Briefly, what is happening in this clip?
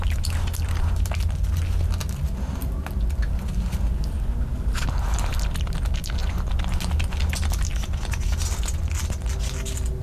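Close-up eating sounds: chewing and crunching, with many small sharp clicks and taps scattered throughout.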